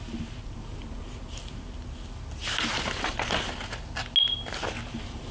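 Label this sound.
handheld scanner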